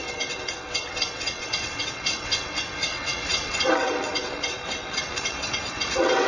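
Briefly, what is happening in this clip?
Diesel freight locomotive air horn sounding a series of blasts, mostly long.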